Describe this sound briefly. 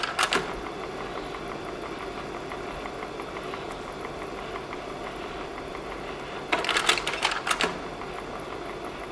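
Slide projector running with a steady fan hum.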